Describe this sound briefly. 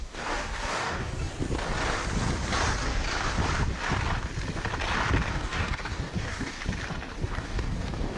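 Wind buffeting an action camera's microphone during a downhill ski run, a steady low rumble, with skis hissing and scraping over packed snow.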